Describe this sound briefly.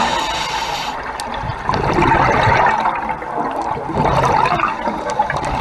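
Scuba regulator breathing underwater.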